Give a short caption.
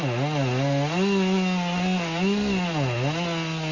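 Two-stroke chainsaw cutting wood at high revs, its engine pitch sagging and recovering as the chain bites.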